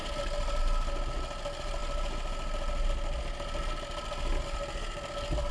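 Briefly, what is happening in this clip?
Mini bike's small engine running at a steady idle-like hum, its pitch unchanging.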